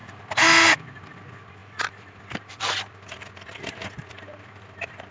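A short, loud buzzing whir from a small motorized hand tool about half a second in, then scattered light clicks and scrapes of metal parts being handled as an amplifier's power transformer is taken apart.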